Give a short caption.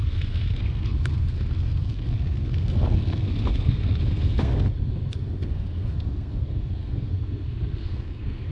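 Wind rumbling across the microphone of a camera on a moving bicycle, with tyre noise on tarmac and scattered small clicks and knocks.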